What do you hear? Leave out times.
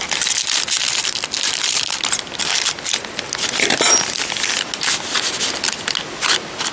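Foil trading-card packs crinkling and being torn open.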